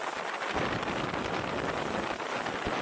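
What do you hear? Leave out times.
DJI Inspire 2 drone's propellers running with a steady multi-tone whine.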